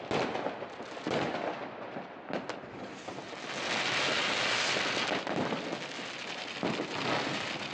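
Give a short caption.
Fireworks going off without pause: a dense run of sharp bangs from bursting rockets and firecrackers, with stretches of crackling in between.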